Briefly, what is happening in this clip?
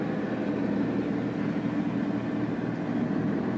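Motorboat engine running steadily under way, a constant drone, with the rush of the hull and wake through the water.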